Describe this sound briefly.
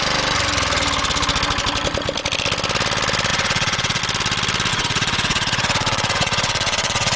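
Honda GX240 single-cylinder four-stroke engine running steadily.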